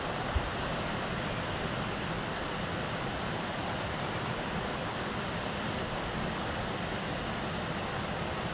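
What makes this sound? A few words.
ambience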